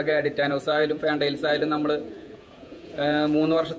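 Pigeons cooing under a man's speech.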